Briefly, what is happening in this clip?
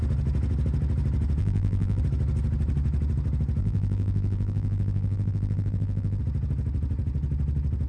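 Honda TRX700XX's 686 cc single-cylinder four-stroke engine through a Sparks Racing stainless full exhaust with its original, unbaffled tip.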